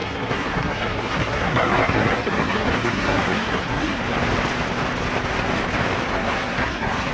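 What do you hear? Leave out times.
Heavy wind rush on a sport bike's camera microphone at road speed, over the bike's engine running at a steady cruise, its note drifting slightly in pitch.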